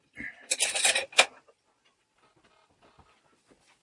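A short burst of clattering and metallic clicks about half a second in, lasting about a second, then a few faint knocks: handling noise as a homemade banjo and a wrench are picked up and carried.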